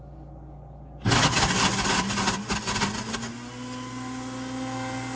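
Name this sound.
blender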